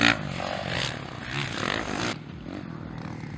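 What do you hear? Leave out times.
Motocross dirt bike engines revving hard as the bikes race past, the pitch climbing and dropping with throttle and gear changes.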